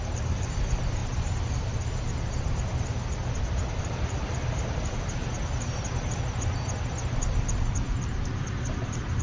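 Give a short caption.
Night insects chirping in fast, even, high-pitched pulse trains, over a steady low rumble of wind.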